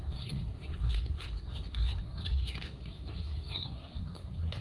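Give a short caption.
A dog biting and chewing a raw napa cabbage leaf.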